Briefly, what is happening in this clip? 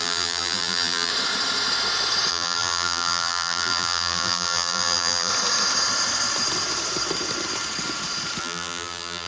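N scale model locomotive running with its TCS WOWSOUND sound decoder playing a diesel prime mover sound through the model's small speaker, over a steady whine.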